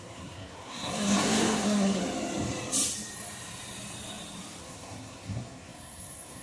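Tractor-trailer dump truck's diesel engine revving up and settling back as the truck edges forward with its dump bed raised, then a short sharp air-brake hiss about three seconds in.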